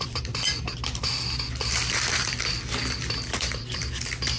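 Rigid plastic card toploaders clicking and sliding against each other as a stack of them is handled and squared up, with a couple of sharper taps.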